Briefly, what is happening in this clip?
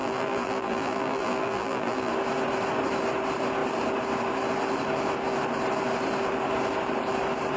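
Horizontal boring mill running steadily as a lathe, its spindle turning a steel shaft during a turning cut, with a constant hum holding one steady pitch.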